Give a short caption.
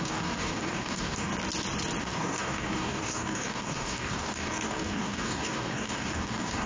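Steady rain falling on a city street at night.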